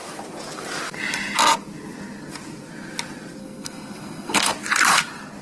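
Hotel room door lock and handle being worked to open the door: a click about one and a half seconds in, then two louder clunks in quick succession near the end as the latch releases and the door opens.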